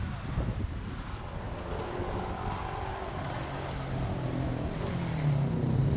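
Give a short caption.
Wind rumbling on an action camera's microphone while cycling.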